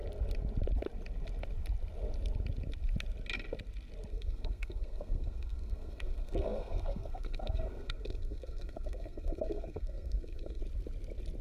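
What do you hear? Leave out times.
Muffled water sloshing and bubbling heard underwater at a snorkeling camera, with scattered sharp clicks and knocks.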